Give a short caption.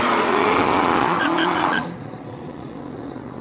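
American cars doing burnouts, in a string of short clips: engines revved hard, revs rising and falling, with tyres squealing as they spin. The first clip is a Ford Mustang fastback.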